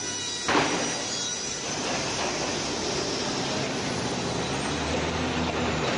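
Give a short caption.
Plywood edge trimming saw running and cutting the edges of a stack of plywood sheets: a steady, loud machine and sawing noise.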